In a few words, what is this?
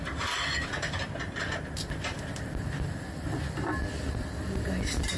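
spoon on pan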